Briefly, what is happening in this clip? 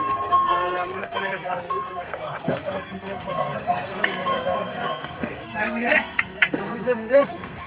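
A crowd of people talking over one another, with bells on passing pack ponies and mules ringing steadily through it.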